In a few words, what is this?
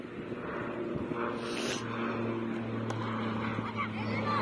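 engine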